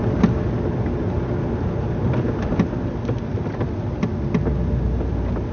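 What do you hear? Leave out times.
Car cabin noise while driving slowly in traffic: a steady low rumble of engine and tyres on the road, with a few faint ticks from inside the car.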